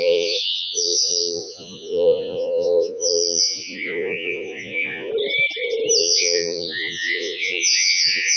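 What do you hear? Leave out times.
Several small songbirds singing at once, a dense chorus of quick, repeated high chirps and trills that overlap throughout. A fainter, lower sound comes and goes beneath them.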